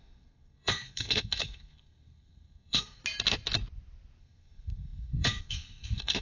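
Three PCP air-rifle shots about two seconds apart. Each is followed at once by a quick clatter of pellet strike and metal knock-down animal-silhouette targets falling.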